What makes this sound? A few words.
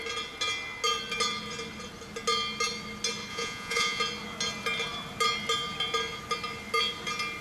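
stream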